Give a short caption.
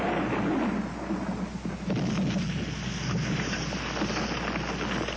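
Landmine explosions.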